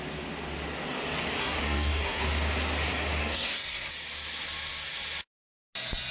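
Angle grinder spinning up about three seconds in, a high whine that climbs quickly and then holds steady at full speed, over a hiss that builds through the first part. It cuts off for a moment and then runs on at a steady high whine.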